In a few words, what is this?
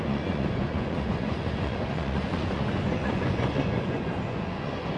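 train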